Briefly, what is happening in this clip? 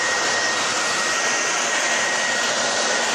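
Handheld hair dryer blowing steadily: a constant rush of air with a thin high whine running through it.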